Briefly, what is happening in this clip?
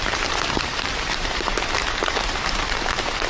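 Steady rain falling on tree foliage, with many scattered individual drops ticking over a continuous hiss.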